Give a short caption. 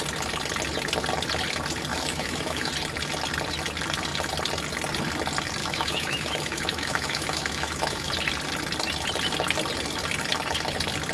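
House sparrows chirping over a steady rush of running water.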